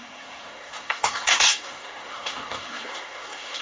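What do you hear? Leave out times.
Scattered light knocks and clatter of a spirit level and hand tools being handled and set down on wood.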